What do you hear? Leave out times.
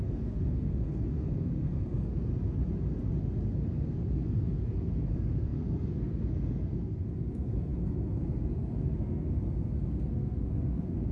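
Steady cabin roar of an Airbus A321neo in flight, heard from a window seat beside its Pratt & Whitney PW1100G geared turbofan, engine noise and rushing air together.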